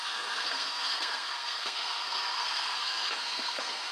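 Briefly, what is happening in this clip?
Steam-hauled passenger train running, heard from an open carriage window: a steady rushing hiss with scattered clicks of the wheels over the rail joints.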